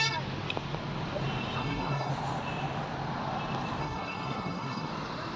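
Steady road noise and engine hum of a moving car, heard from inside the cabin. A short, steady horn honk sounds right at the start, lasting under a second.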